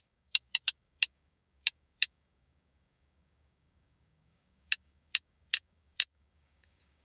Sound effects > Objects / House appliances
had some drumsticks in the car and messed around with them a bit. recorded on my iPhone in my carmy